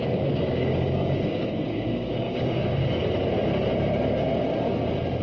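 100cc two-stroke kart engine idling steadily close by, with an even, unbroken hum.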